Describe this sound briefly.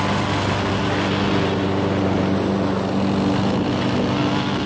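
Gas push mower engine running steadily under load while cutting grass, together with the higher whine of a string trimmer edging alongside.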